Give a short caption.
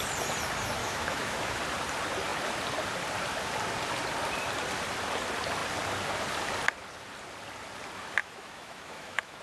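Steady outdoor background hiss, an even rushing noise.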